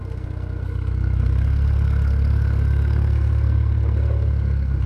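A vehicle engine running steadily, getting louder about one and a half seconds in.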